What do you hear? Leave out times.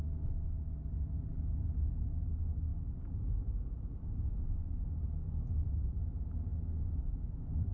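Steady low rumble inside the cabin of a Dodge Charger SRT Hellcat Redeye being driven, its supercharged 6.2-litre V8 running under light load along with road noise.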